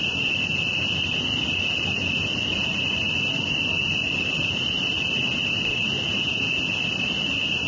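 Crickets chirping in a steady night chorus, one constant high trill that does not change.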